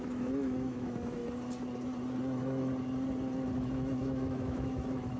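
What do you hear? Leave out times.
Off-road side-by-side (UTV) engine running at a steady, even speed.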